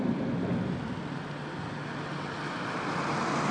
Av. de la Libération, Malmedy, Belgique - Sounds from the N68
Wet road, cars and a scooter passing by.
Sounds coming from the hangar also, somebody moving metallic things.
Tech Note : Sony PCM-D100 internal microphones, wide position.